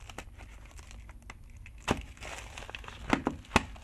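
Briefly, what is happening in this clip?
Plastic shrink-wrap being torn and peeled off a Blu-ray case, crinkling and crackling in irregular spurts.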